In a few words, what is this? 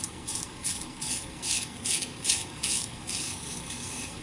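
razor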